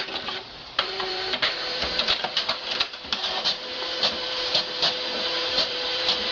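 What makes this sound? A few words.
printer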